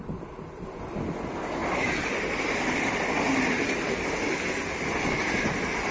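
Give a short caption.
A train running past on the tracks.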